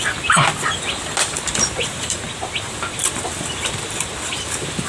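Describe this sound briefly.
Close-up eating sounds of pancit noodles eaten by hand: wet chewing and lip smacks throughout.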